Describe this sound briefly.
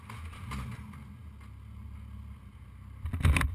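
A Reynard single-seater's 3.5-litre V6 race engine running at low revs as the car rolls slowly through the pit lane.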